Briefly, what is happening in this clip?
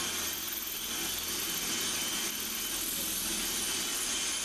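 Makita drill running steadily as it bores an anchor hole into a brick wall.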